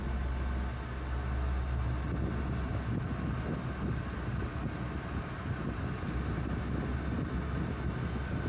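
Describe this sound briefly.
Chairlift running along its cable: a steady low hum and rumble with a rough crackle over it.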